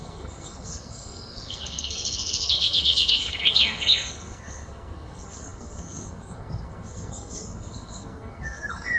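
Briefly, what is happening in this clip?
Birds calling.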